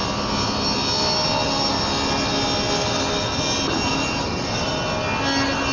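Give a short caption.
Table saw ripping a board lengthwise, a steady sawing noise of the spinning blade cutting through the wood as it is pushed along the fence.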